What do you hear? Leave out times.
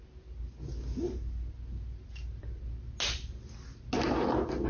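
Handling noise at a desk.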